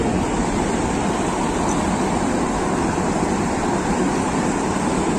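Swollen, muddy Ganga rushing fast around rocks and stone slabs, a steady even rush of water. The river is rising after rain and slowly climbing over the stones.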